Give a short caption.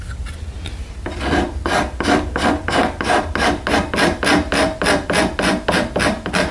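Hand tools shaping a Spanish cedar guitar neck: stretches of scraping strokes broken by two pauses with a few knocks.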